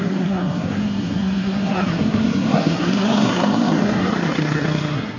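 Classic car engine running steadily as the car drives along the hill climb track, its note rising a little and growing loudest about three seconds in, then falling away near the end.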